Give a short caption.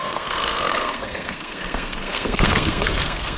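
Electric mountain bike riding along a forest trail covered in fallen leaves: tyres rolling over the leaves and dirt, the bike rattling and knocking over bumps, and at times a faint wavering whine from the assist motor.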